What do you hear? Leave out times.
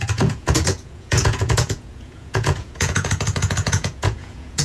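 Fast typing on a computer keyboard.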